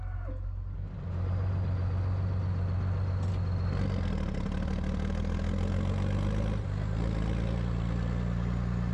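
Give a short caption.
Massey Ferguson 3690 tractor's diesel engine running loudly while the tractor drives along a road, its note stepping up and down several times as the engine speed changes.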